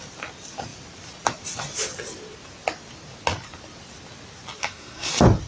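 Hands handling satin fabric on a table: faint rustling and a few small clicks, with one louder thump about five and a half seconds in.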